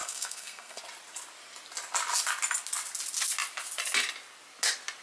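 Metal chain strap of a wallet-on-chain bag clinking and rattling lightly as it is unfolded from doubled to full length, in scattered bursts with a few sharper clicks near the end.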